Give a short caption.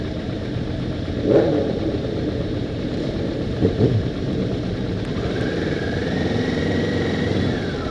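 Several motorcycle engines running together at low speed, a group of bikes riding slowly in traffic, with steady road noise and a few short revs.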